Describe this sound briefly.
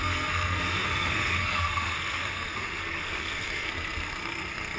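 Go-kart engine running at racing speed, its pitch slowly rising and falling as the kart speeds up and slows through the corners. Heard from a helmet-mounted camera, with a steady rush of wind over the microphone.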